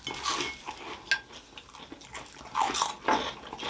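Eating sounds: chewing and biting, with a spoon clinking and scraping on a plate in short irregular bursts.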